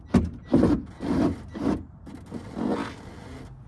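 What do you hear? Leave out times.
Cordless drill running in repeated short bursts, working the bolts that hold a rear wing to a car's trunk lid.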